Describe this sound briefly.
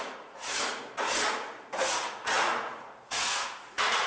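Paint roller on an extension pole working over a ceiling.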